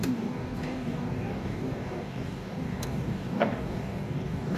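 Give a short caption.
Vehicle engine and cabin rumble heard from inside the cab as it rolls slowly off the ferry, a steady low noise. Faint voices and a few brief tones come through in the background.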